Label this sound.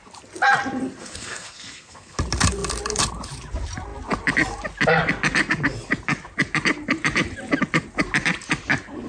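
goose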